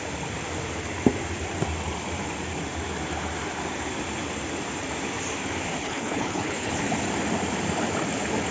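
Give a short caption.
Steady rush of a rocky stream or waterfall, broken by a few very short gaps.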